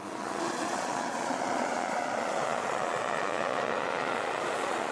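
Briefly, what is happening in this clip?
Long freight train carrying road semi-trailers passing on the line, its wagons running over the rails.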